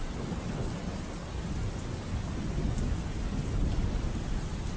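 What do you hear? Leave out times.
Steady rain with thunder.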